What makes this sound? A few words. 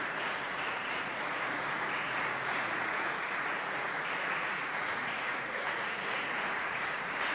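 applause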